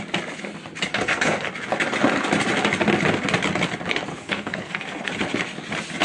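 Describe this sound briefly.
Close handling noise.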